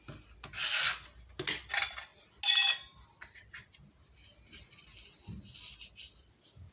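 A plastic dough scraper scraping shortcrust dough off a granite worktop, then dough being pressed and rubbed into fluted metal tartlet tins. A brief, loud ringing knock comes about two seconds in.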